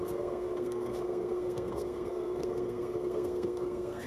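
5-quart KitchenAid tilt-head stand mixer running at a steady speed, its motor humming while the flat beater churns thick cookie dough in a ceramic bowl.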